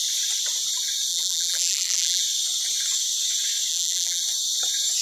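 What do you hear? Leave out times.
Steady, dense high-pitched chorus of tropical forest insects, with faint light clicks underneath.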